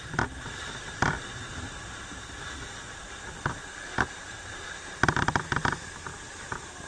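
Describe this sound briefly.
A small passenger boat under way: a steady rush of engine and water noise.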